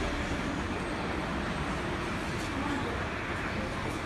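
Steady background noise of a station concourse open to a busy street: low traffic rumble with faint voices.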